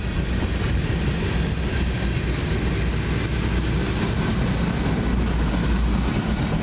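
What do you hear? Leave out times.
Freight train's loaded flatcars rolling past, steel wheels running steadily on the rails.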